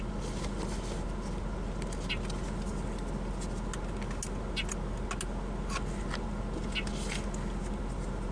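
Outdoor field ambience: a steady low hum with a scattered handful of short, sharp ticks.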